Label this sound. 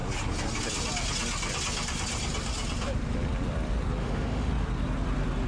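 car engine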